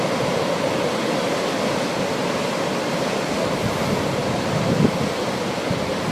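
Sea surf washing onto a beach, a steady rushing noise, with wind buffeting the microphone. It turns briefly louder and lower about five seconds in.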